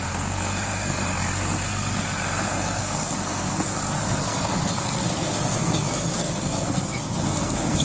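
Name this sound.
tractor baler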